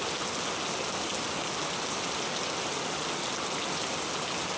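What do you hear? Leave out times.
Heavy rain falling steadily, an even hiss of drops on surfaces with no break or change.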